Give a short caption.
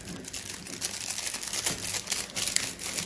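Clear plastic wrap crinkling and tearing as it is pulled off a round plastic compartment box, with scattered sharp clicks from the box's plastic lids.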